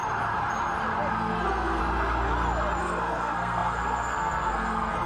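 Several emergency vehicle sirens wailing at once, their rising and falling tones overlapping, over a low steady rumble.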